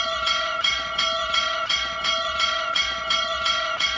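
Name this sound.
bell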